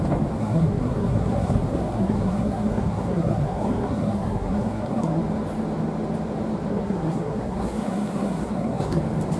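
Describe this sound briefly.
MAN D2066 320 hp diesel engine of a MAN ND323F bus, heard from inside the cabin, running while the bus drives.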